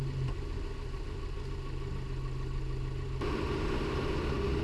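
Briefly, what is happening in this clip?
Toyota pickup's engine heard from a camera on its hood.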